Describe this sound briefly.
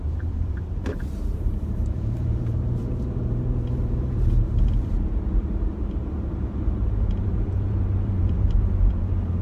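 Road and engine noise heard inside a moving car's cabin: a steady low rumble, with a few louder swells or bumps.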